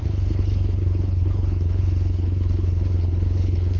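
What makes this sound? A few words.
motorcycle engine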